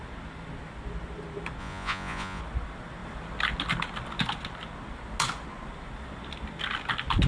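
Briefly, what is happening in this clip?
Typing on a computer keyboard in short runs of keystrokes as two short commands are entered. Each run ends with a single louder key strike.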